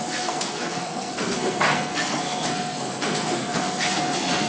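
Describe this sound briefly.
Automatic paper bowl forming machine running: a steady, dense mechanical clatter of rapid clicks and knocks, with a constant whine underneath.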